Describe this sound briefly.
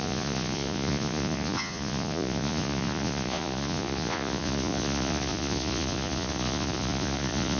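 Scrambled egg sizzling in a black wok, stirred and scraped with a metal spatula, over a steady low hum.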